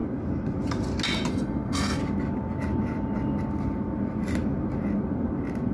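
Light handling noises from working dough on a polystyrene sheet with fingers and a small metal blade: a few sharp clicks and taps, the sharpest just over a second in, over a faint steady hiss.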